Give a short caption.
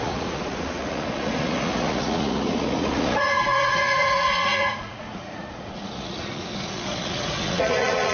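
Air horns on passing heavy trucks and a coach.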